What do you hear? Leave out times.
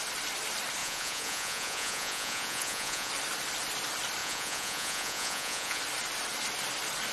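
Steady heavy rainfall: an even, unbroken hiss of rain with no single drops standing out and no change in level.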